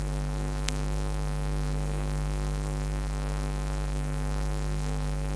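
Steady electrical mains hum with hiss from the hall's sound system, a low buzz with a stack of overtones. A single faint click about a second in.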